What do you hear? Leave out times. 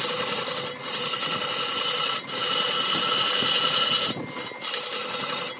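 Power tool working wood in repeated passes.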